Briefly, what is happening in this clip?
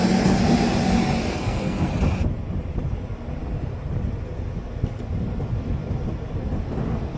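Street traffic heard from a moving bicycle, with a city bus running close ahead and a steady low rumble of road and wind noise.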